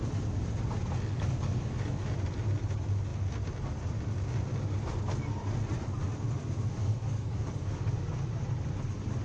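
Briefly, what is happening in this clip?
Museum toy train running along its track, heard from on board: a steady low rumble.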